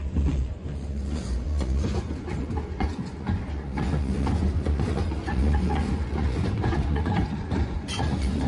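Sheffield Supertram articulated tram passing close by, its steel wheels clattering over points and rail joints in irregular knocks above a steady low rumble.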